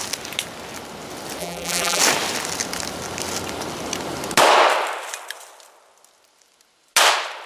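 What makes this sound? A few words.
revolver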